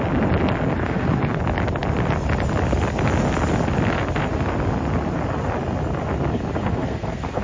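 Wind buffeting the microphone of a moving vehicle, a steady rushing over the low rumble of the road and engine.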